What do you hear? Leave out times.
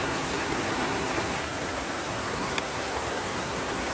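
Steady rush of floodwater from an overflowing village tank pouring over a low bank and through fishing nets, with brief dropouts at edits.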